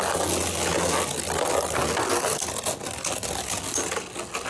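Two Beyblade Burst Turbo spinning tops, Emperor Forneus and Wonder Valtryek, whirring in a plastic stadium with a steady low hum. They clatter in a fast run of sharp clicks and clacks as they strike each other and the stadium wall, thickest in the first half and thinning out later.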